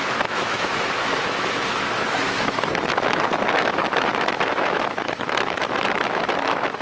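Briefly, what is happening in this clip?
Highway driving noise heard from an open vehicle window.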